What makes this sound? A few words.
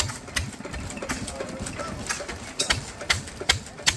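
piston pump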